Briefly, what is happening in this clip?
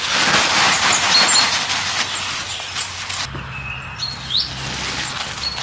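A thin groundsheet being shaken out.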